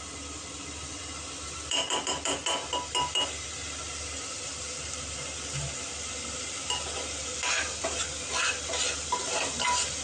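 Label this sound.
cooking utensils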